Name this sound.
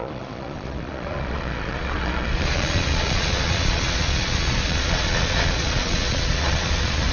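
cutting torch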